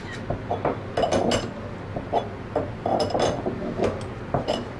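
Hand wrench working a fixture bolt on a scroll pump's bearing assembly: irregular metal clicks and clinks in short clusters as the bolt is turned to press the bearing back into its seat.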